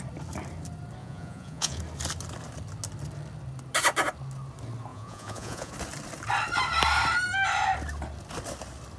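A gamecock crows once, about six and a half seconds in, a crow lasting about a second and a half. Before it come a few short, sharp knocks.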